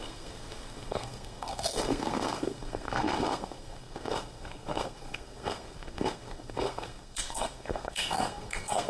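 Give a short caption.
A crisp fuchka (pani puri) shell, dipped in sour water, being crunched and chewed in the mouth close to a clip-on microphone. Irregular crunches run on.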